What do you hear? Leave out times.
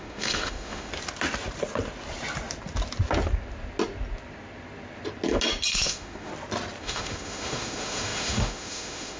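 A knife blade scraping and slitting packing tape on a cardboard box, with scattered taps and scrapes on the cardboard.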